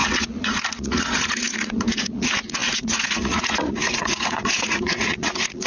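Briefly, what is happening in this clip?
Plastic-wrapped snack packets crinkling and clicking as they are set one after another into clear plastic drawer organizer bins: a dense run of small taps, rustles and scrapes.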